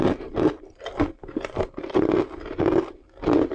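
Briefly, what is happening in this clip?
Blue-dyed ice cubes being bitten and chewed.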